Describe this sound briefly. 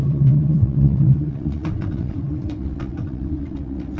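Inside a moving tram.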